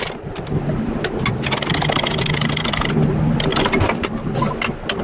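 Metal clicks, knocks and rasping scrapes as a shop press is set up and worked to push a new front wheel bearing into a 2006 Subaru Impreza steering knuckle, the bearing not yet fully seated. A faint low hum runs underneath.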